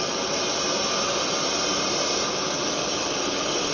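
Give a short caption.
Steady, even roar of a kiln during firing.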